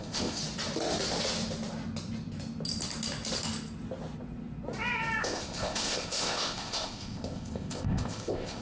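Paws and claws scrabbling and skittering on a hardwood floor as a husky and a cat play-fight, with one short, wavering cat meow about five seconds in.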